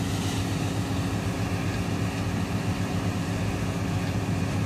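Combine harvester's diesel engine and threshing machinery running steadily at working speed, a constant mechanical drone with a low hum.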